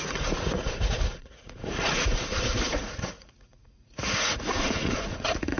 Handling and opening a box from Amazon
Handling and opening a medium-sized Amazon box. Ripping the package open after shaking it. Pulling out the plastic air pouches and multiple small products from the box. Rustling items around. Setting items down on a desk. Throwing the box.
Recorded in my studio on a Neumann TLM 103 microphone.
amazon, handle, opening, packaging, plastic, shake, squish, ziplock